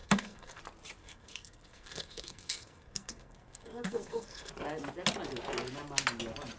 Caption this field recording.
A group of old women are digging oysters, Zoom H6 MS